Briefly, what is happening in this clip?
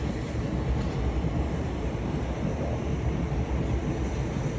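Electric multiple-unit passenger train running past on the track below.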